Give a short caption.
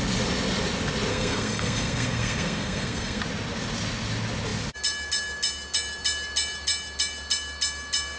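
Freight cars rolling past close by: a steady rumble and hiss of wheels on rail with clickety-clack over the rail joints.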